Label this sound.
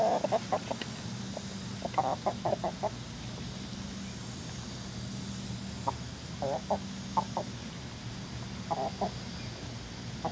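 chicken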